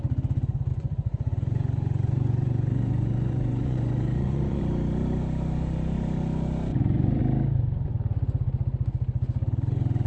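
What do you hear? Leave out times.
Small motorcycle's engine running steadily at low speed on a rough dirt track, heard from the rider's seat. The engine note shifts up and down a few times.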